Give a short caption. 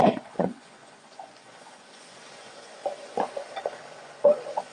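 A wooden spoon and kitchenware knocking against a frying pan and bowls as sautéed spinach and onions are scraped from the pan into a bowl.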